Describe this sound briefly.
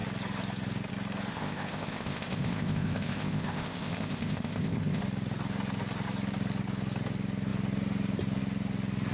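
Small engine-driven water pump running steadily, feeding a Gold Hog Mini sluice box through its hose.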